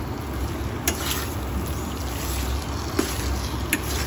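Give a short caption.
Chicken pieces sizzling in a stainless steel wok as they are stir-fried toward half cooked.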